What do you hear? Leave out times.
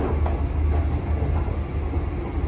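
Cabin ride noise of an Alstom Citadis X05 electric tram running along the track: a steady low rumble from the wheels on the rails with a few sharp clicks.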